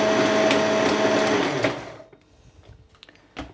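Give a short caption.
Braun hand-blender motor unit driving a food-processor bowl, running steadily to mix milk into thick mango lassi.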